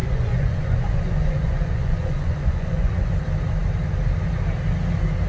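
Car engine idling while stopped, heard from inside the cabin as a steady low rumble.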